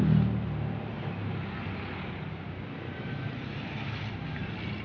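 Low engine hum, loudest in the first second and then fading into a steady rumble.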